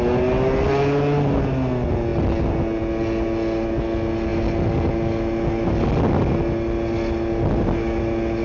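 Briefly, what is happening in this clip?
Aprilia SR 125 two-stroke scooter engine with a 172 cc Malossi kit, running on an old worn drive belt that slips.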